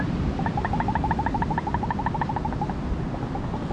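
A bird trilling: a fast, even run of short high notes, about eight a second, for two or three seconds, with fainter notes going on after. Surf and wind noise run underneath.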